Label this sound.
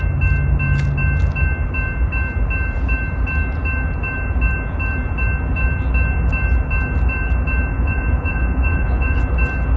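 train horn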